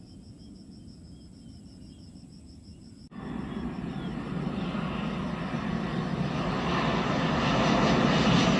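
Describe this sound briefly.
Jet engines of a Boeing 737 Next Generation airliner on final approach, passing low overhead with gear down.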